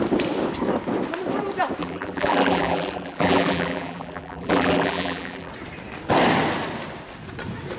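Riot-control gunfire in a street clash: four loud bangs come from about two seconds in, a second or more apart. Each trails off over a second or so in a long echoing hiss.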